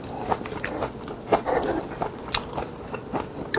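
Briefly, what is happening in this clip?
Close-miked chewing and crunching of a mouthful of grilled pork belly, pen shell adductor and aged kimchi.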